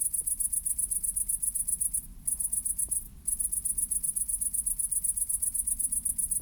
Niedertiefenbach - cricket, aircraft
lonely cricket at night, aircraft crossing. Since some years, aircrafts from/to Frankfurt can be heard all the time due to increased traffic and cheap fares
(Sony PCM D50, Primo EM172)